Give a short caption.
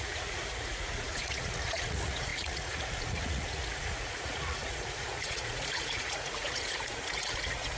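Shallow stream running over rocks, with a scatter of short splashes and knocks as hands wash food in a clay bowl of water.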